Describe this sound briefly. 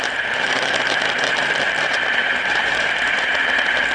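Modified race car's engine running, heard through an onboard camera mounted on the car's body, with many small rattles and ticks over a steady engine note.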